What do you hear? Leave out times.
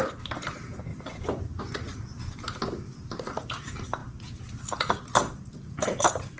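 Irregular small clicks, taps and scrapes of metal parts as a Yamaha RZ350 two-stroke cylinder is worked by hand down over its piston, with a low steady hum underneath.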